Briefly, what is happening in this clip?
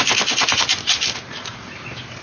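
Hand ratchet wrench clicking in about seven short bursts of rapid clicks as nuts on the engine's camshaft bearing caps are worked loose, with quiet pauses between strokes.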